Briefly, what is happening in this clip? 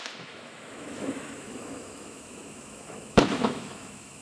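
Dominator Shapeshifter consumer firework going off.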